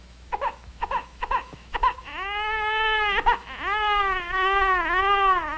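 Newborn baby crying: about five short, sharp cries, then a long wail that wavers in pitch.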